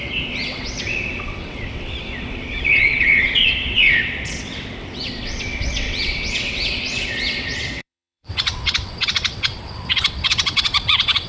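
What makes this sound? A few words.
bulbul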